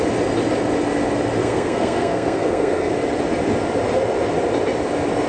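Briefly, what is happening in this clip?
Former Eidan 3000 series electric train running at speed, heard from inside the driver's cab: steady wheel and running noise with a faint hum that comes and goes.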